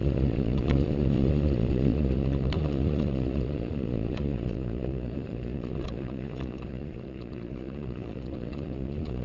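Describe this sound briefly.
Wind buffeting the microphone of a camera on a moving mountain bike, mixed with tyre rumble on the snowy trail and occasional sharp clicks from the bike.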